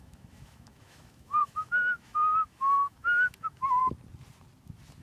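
A person whistling a short tune: about eight clear notes of shifting pitch, starting about one and a half seconds in and ending about a second before the end.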